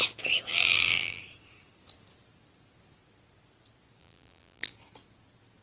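A breathy whisper for about the first second and a half, then near quiet with two faint sharp clicks, about two seconds in and near the end, from small scissors being worked into a mesh squishy ball.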